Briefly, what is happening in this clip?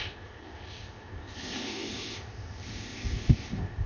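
Water pouring and splashing in several short spells.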